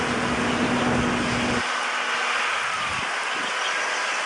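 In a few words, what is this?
vehicle engine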